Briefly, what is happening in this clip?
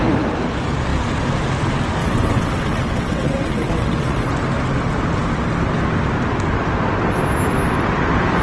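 Road traffic noise.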